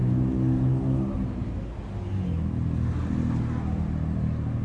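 A tuk-tuk's engine running as it drives past close by on the street, its engine note shifting in pitch a couple of times, over general street traffic noise.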